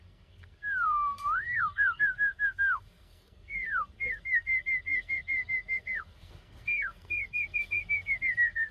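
A person whistling: a single pure tone in several phrases, mostly runs of quick repeated notes at about five a second, each phrase ending in a falling glide.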